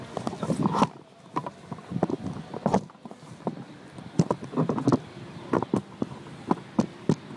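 Irregular clicks and knocks of a handheld camera being moved and repositioned close to the bike, with the loudest knocks about a half and two and a half seconds in.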